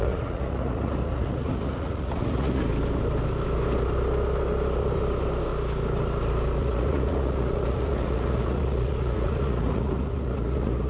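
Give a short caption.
FPV drone's motors and propellers whirring steadily, their pitch drifting slightly up and down with throttle.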